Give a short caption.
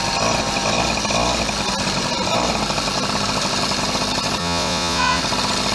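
Two-stroke moped engine running.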